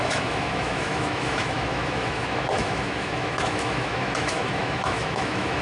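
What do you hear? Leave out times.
Fork stirring chicken salad in a plastic container: scattered taps and clicks of the fork against the bowl, about a dozen.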